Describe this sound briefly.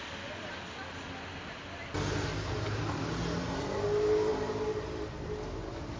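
Street sound: cars and a truck driving past, with people talking in the background.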